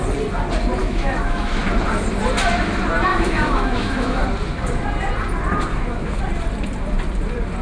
Walking in the narrow old residential shuttle, Binaural recording, Zoom H6+ Soundman OKM II